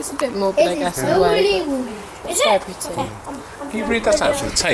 Efford Walk Two: Garden of rest - Garden of rest